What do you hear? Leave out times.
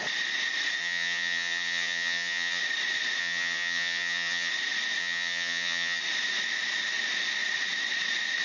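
F-16 fighter's jet engine running, a steady high-pitched whine over a rushing noise.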